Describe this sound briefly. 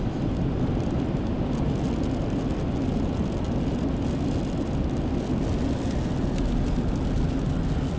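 Steady low rumble of a moving car's road and wind noise, heard from inside the cabin while pacing a freight train.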